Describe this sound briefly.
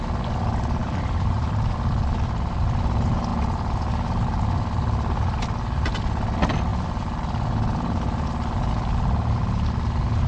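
Wind buffeting the microphone over water on a fishing kayak, a steady low rumble.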